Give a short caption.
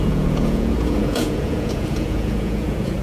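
A circuit board and cable connector being handled and fitted on a TV chassis.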